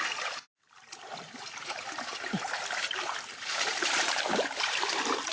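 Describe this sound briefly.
Hands splashing and sloshing through shallow muddy water and squelching into soft mud, groping for fish by hand.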